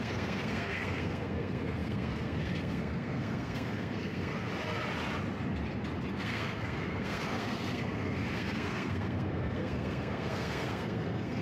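Ferromex double-stack intermodal container well cars rolling past close by: a steady rumble of steel wheels on rail, with a few clacks from about five to nine seconds in.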